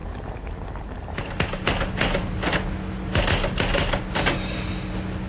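Manual typewriter keys clacking in an irregular run of about a dozen strikes, starting about a second in and stopping near the end, over a low steady hum.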